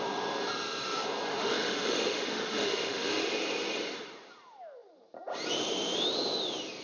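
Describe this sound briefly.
Schübeler 90 mm electric ducted fan running without its duct.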